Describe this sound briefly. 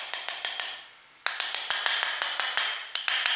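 Wooden mallet tapping rapidly on pine rails to drive glued dowel joints home.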